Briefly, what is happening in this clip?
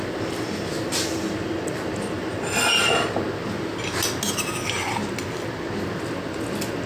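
Kitchen handling sounds: a metal spoon clinking and scraping against a brass cup and a steel plate.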